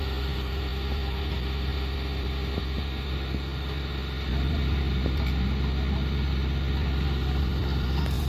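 Heavy eight-wheeled military truck's diesel engine idling steadily, a low even hum that grows a little louder about four seconds in.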